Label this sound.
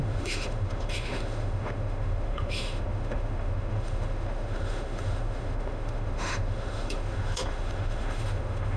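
cutlery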